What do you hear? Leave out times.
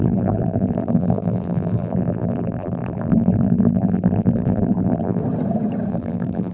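Scuba regulator breathing recorded underwater.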